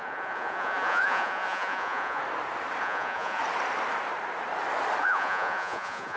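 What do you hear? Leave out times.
Steady street-traffic noise from passing cars.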